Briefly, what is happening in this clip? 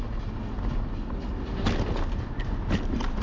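Apollo Explore electric scooter rolling over rough paving, heard from a camera on its handlebars: a steady low rumble with frequent small rattles and clicks from the bumps.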